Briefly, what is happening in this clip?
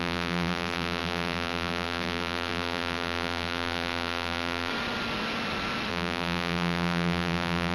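Multiplex FunJet Ultra's motor and propeller heard from an onboard camera under heavy wind rush.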